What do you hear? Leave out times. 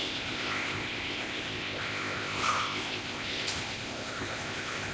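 Electric 1/10-scale RC touring cars racing, their motors and gears giving a high-pitched whine that rises and falls again and again as the cars accelerate, brake and pass, over a steady low hum.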